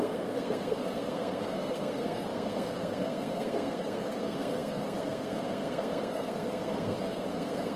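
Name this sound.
fireworks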